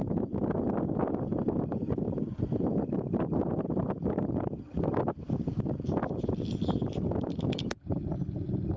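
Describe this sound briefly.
Wind buffeting the microphone in loud, gusty rushes.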